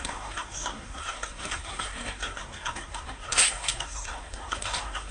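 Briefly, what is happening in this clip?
A small metal file scraping and clicking on a plastic toothbrush handle in short, irregular strokes.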